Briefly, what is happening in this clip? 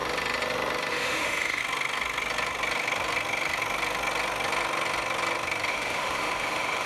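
SIP 16-inch parallel-arm scroll saw running steadily, its 90-watt motor driving the blade up and down as it cuts through a thick block of wood.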